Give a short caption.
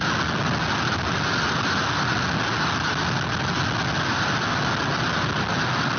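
Hurricane wind and rain on a pier webcam's microphone, mixed with breaking surf: a loud, steady rushing noise that never lets up.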